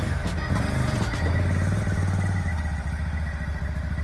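Sport ATV (quad bike) engine running loudly as it drives along a dirt trail, its note shifting up and down with the throttle.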